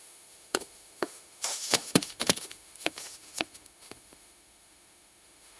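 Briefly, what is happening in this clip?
Handling noise from the recording device being fumbled and set in place by hand.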